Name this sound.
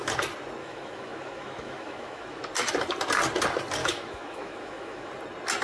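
slide projector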